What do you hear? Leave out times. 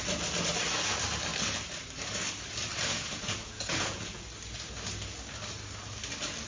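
Onions and tomatoes frying in butter in a pan: a steady sizzle with irregular crackles and sharp pops.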